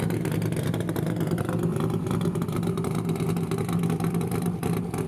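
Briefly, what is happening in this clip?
Nitrous-equipped square-body Chevrolet Silverado drag truck's engine idling steadily.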